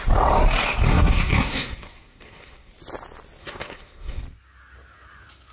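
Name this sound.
rumble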